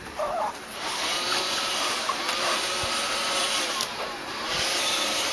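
Roomba robot vacuum running on carpet, a steady whirring that gets louder about half a second in, its pitch rising and falling again and again. A few short knocks come before it.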